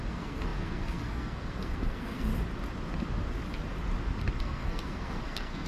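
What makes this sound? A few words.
traffic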